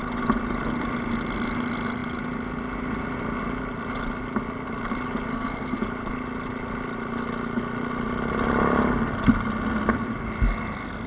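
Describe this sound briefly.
Yamaha Ténéré motorcycle engine running at a steady speed on a rough off-road track.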